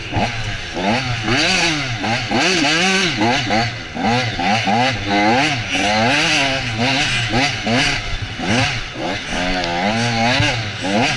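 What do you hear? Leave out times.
Dirt bike engine heard from on board, its revs rising and falling again and again with constant throttle changes while racing through a tight woods trail, with frequent knocks from the rough ground.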